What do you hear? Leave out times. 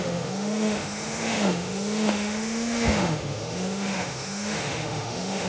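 Stihl FS 460-C brushcutter's two-stroke engine running at high revs while its 3.3 mm nylon trimmer line cuts fresh grass.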